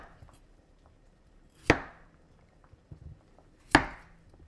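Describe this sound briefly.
Kitchen knife cutting through a peeled potato and striking the cutting board.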